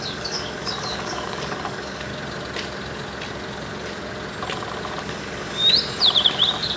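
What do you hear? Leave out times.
Male blue-and-white flycatcher singing.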